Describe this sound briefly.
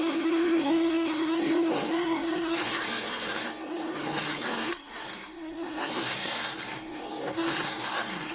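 Domestic vacuum cleaner running with a steady hum and rushing air, drawing through a ProScraper vacuum scraper as its tungsten carbide blade strips blistered paint from a wooden window sash.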